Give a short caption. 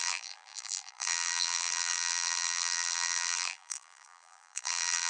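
Metal lathe cutting stainless steel rod.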